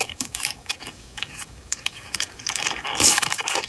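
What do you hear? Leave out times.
Adhesive tape being peeled and picked off a laptop battery's circuit board by hand.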